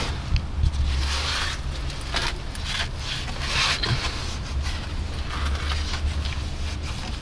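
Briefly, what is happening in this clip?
Rustling and scraping of hands and a rag working over the crankshaft's main journal under the engine, with a few sharp clicks and low rumbling handling noise.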